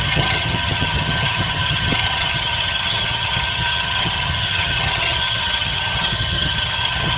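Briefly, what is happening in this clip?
Newen Epoc CNC valve seat machine cutting an exhaust valve seat in a Gas Gas 450 FSE cylinder head.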